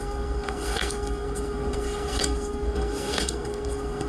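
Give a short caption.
Yu-Gi-Oh trading cards being flipped through by hand.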